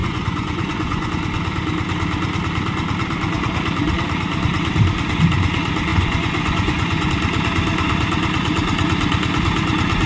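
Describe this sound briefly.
Two-wheel hand tractor's small single-cylinder diesel engine running steadily.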